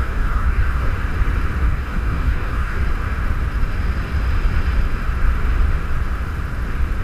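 Wind rumbling on a bike-mounted camera's microphone while riding, over a steady hiss of road and riding noise.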